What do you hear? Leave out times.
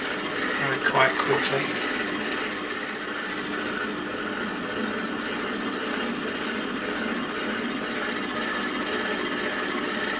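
Potter's wheel running with a steady hum while wet hands squelch and slosh against the spinning clay and slip, pulling up the walls of a tall vase.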